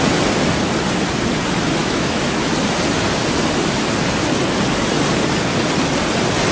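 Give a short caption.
Steady rushing noise, the masking track of a subliminal audio, swelling slightly now and then.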